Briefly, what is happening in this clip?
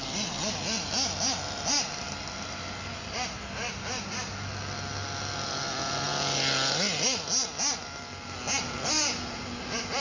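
Nitro RC buggy's small .28-class glow engine revving up and down in repeated surges as it drives, still being broken in. A few short, sharp knocks break through.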